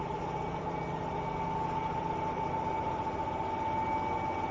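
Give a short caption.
Bag-in-box (BIB) bag making machines running with a steady mechanical hum and a constant high whine.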